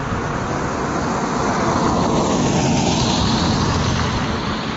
Sound effects > Vehicles
tampere car26
automobile, car, vechicle